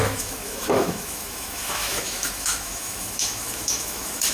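Two light knocks, then a handful of faint, scattered clicks, in a quiet kitchen.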